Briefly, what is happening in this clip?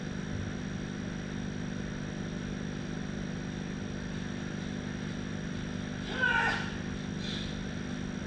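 Steady hum of room background noise with no clear activity.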